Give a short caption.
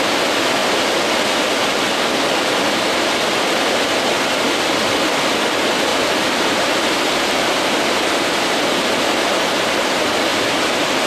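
River water rushing steadily over rapids.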